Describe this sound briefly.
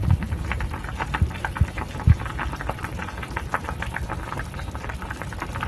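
Pot of pork sinigang boiling: the broth bubbles with a dense, irregular crackle of small pops. Occasional low thumps sound through it.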